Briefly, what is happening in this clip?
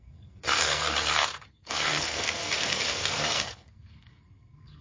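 Cordless battery-powered pressure washer gun running in bursts as the trigger is pulled and released. The motor and pump hum while a strong jet of water hisses against a scooter's rear wheel and muffler.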